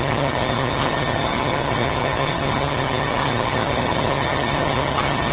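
Steady low mechanical rumble with an even pulsing at the bottom, over a constant noisy hiss, with two faint clicks about a second in and near the end.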